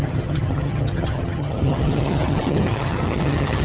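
Wind blowing across a phone's microphone in gusts, a low buffeting noise.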